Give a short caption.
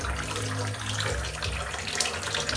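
Water running steadily from a shower hose into a plastic basin of bathwater.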